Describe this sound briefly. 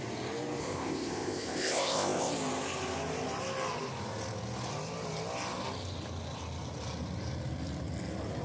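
Several dirt-track race car engines running laps together, their pitch rising and falling as the cars accelerate, back off and pass.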